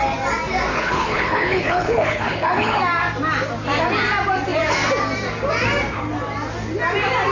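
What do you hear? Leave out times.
A crowd of young children chattering and calling out all at once, many voices overlapping without a break, over a low steady hum.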